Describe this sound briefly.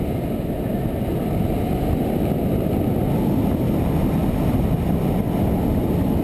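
Steady rush of airflow over a hang glider's wing-mounted camera in gliding flight, wind buffeting the microphone with a dull, low noise.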